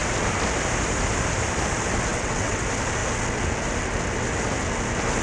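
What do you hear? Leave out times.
Steady wind rush over a Contour Roam3 action camera's microphone on a moving motorcycle at road speed, with a low, even engine hum underneath.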